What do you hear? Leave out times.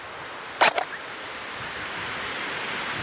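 Dry branches and scrub brushing and scraping against a person forcing through dense brush, with footsteps, in several bouts.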